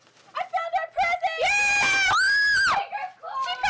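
Children shrieking with excitement: high-pitched excited cries start about half a second in, then two long, very high screams in the middle, the second higher than the first.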